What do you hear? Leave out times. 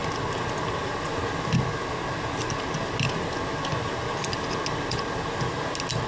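Scattered small, sharp metal clicks and taps of a small steel tool working a spring-loaded valve retaining ring out of its bore in a 200-4R transmission front oil pump, over a steady background hum.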